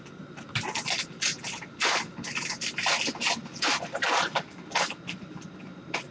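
Foil wrapper of an Upper Deck Tim Hortons Team Canada hockey card pack being torn open and crinkled by hand: a run of short crackling rustles, starting about half a second in and dying away near the end.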